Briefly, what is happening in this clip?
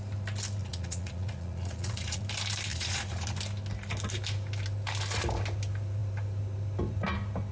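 Instant-food packaging handled and opened: paper and plastic wrappers crinkling and tearing in scattered bursts, with a few sharp clicks. A steady low hum runs underneath.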